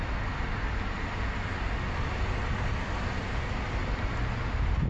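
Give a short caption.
Steady cabin hum of a 2020 Ford Escape idling in Park at about 1,000 rpm.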